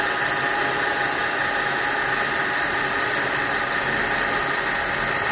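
Metal lathe running with a boring bar cutting into an aluminium motorcycle crankcase, enlarging the cylinder opening for a big-bore piston. A steady machine sound with several steady tones, taking off sealant along with the metal.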